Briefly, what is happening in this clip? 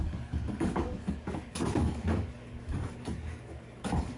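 Cardboard shipping boxes and flat cardboard trays being handled and set down: a run of short knocks, taps and scrapes.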